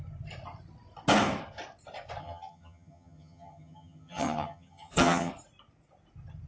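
JCB backhoe loader's diesel engine running steadily while its bucket crashes into and scrapes through broken concrete rubble, with three loud hits, about a second in and twice more around four to five seconds in. The engine drops out briefly after the last hit.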